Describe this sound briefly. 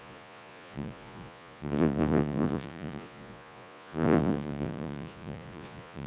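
Wind buffeting the microphone in irregular gusts, about four of them, over a steady low hiss of wind and sea.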